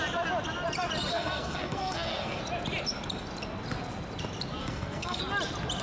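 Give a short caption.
Footballers shouting and calling to each other during play, with repeated short thuds of the ball being kicked and bouncing on a hard outdoor pitch.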